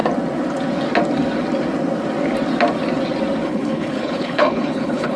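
Gas burner running steadily on high under a large aluminium stockpot while a long metal spoon stirs the thickening masa drink, with three sharp knocks of the spoon against the pot, about one, three and four and a half seconds in.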